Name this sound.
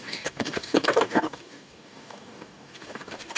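sanding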